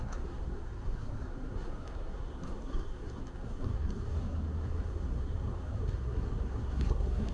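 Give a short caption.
Iveco Urbanway 12 city bus idling at a stop, with a steady low engine rumble.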